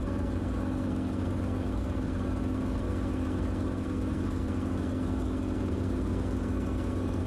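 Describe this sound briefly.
Enstrom helicopter in cruising flight, heard from inside the cabin: engine and rotor running as an even, steady drone with a strong constant hum.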